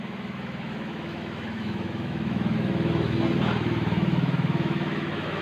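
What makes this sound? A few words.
motorcycle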